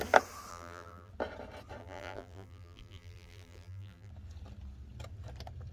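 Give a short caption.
Rubbing and scraping as a ribbed accessory drive belt is worked onto its pulleys by gloved hands.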